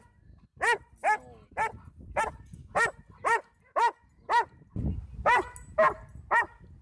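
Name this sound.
dog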